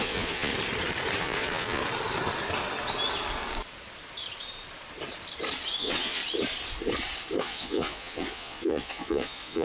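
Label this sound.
frying pan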